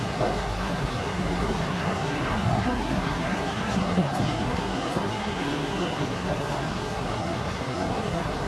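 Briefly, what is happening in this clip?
X'trapolis 100 electric train running, heard from inside the carriage as a steady rumble. Faint steady tones come and go over the rumble, with a few faint ticks.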